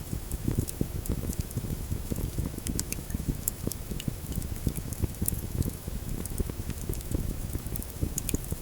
Soundscapes > Nature
Field recording of a dying campfire's embers with wind, plane, and vehicle noises in the background.